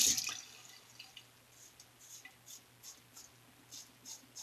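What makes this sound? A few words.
razor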